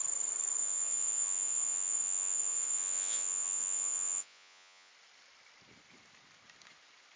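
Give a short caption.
Insects shrilling steadily in a high, continuous drone.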